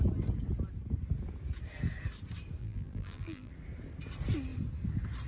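A child bouncing on a trampoline: dull low thumps of the mat with a rumbling background, and a few short pitched vocal sounds in the second half.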